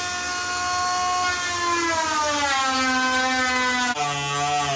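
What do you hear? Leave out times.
Small handheld cordless cutting tool whining as it cuts through a plastic radiator-support cover.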